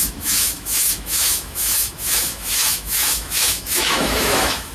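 Paintbrush brushing varnish onto a Douglas fir beam: faint, rhythmic swishes of the bristles over the wood, about three strokes a second, stopping shortly before the end.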